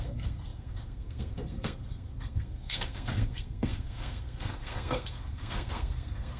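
Light rustling and scattered small clicks of a plastic cooking bag being handled and its contents stirred in a slow cooker, with one sharper click about three seconds in.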